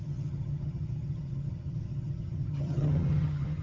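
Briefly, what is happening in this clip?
Supercharged 6.2-litre Hemi V8 of a Jeep Grand Cherokee Trackhawk running through a new Magnaflow cat-back exhaust.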